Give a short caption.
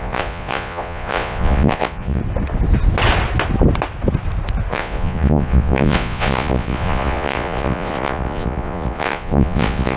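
Aerial fireworks shells bursting in an irregular series of sharp bangs over a low rumble.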